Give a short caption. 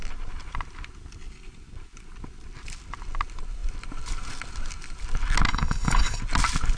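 Skis running downhill through fresh snow.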